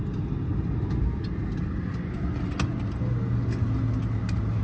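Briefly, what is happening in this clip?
Airliner cabin at the gate: a steady low hum from the cabin air system.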